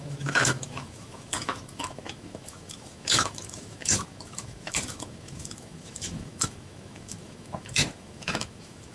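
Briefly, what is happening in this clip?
Sharp, crisp crunches of a person biting off and chewing pieces of a hard, brittle grey slab, close to the microphone.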